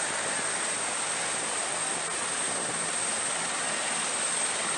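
Bell 212 helicopter's twin turboshaft engines and rotor running on the ground: a loud, steady rush with a thin, high turbine whine held over it.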